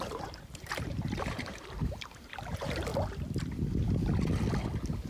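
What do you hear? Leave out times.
Old Town Pack canoe being paddled.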